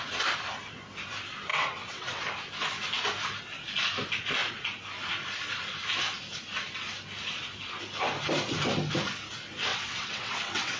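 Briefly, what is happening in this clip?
Plastic cling film crinkling and rustling as it is wrapped tightly around a small bundle by hand.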